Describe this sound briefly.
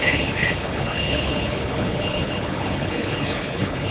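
Steady foundry machinery noise with a low hum, broken by a few faint high beeps and a couple of brief clicks.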